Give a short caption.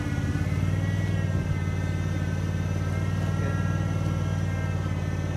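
Engine of a concrete power buggy running steadily while the buggy carries a full load of wet concrete.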